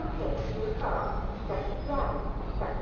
At the station platform, Bird call, Station information broadcast, The train arrived at the stop, Binaural recordings, Sony PCM D100+ Soundman OKM II
Taoyuan City, Taiwan